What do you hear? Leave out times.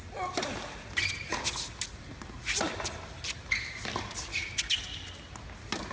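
Tennis rally on a hard court.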